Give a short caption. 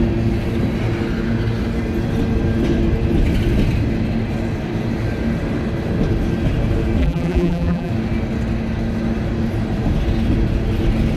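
CSX open hopper cars of a freight train rolling past at close range: a continuous rumble and clatter of steel wheels on rail.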